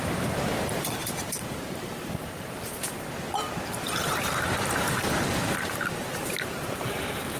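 Dark liquid poured from a pot into a stainless steel mug, a splashing pour of about two seconds near the middle, over the sharp crackles and pops of a wood campfire.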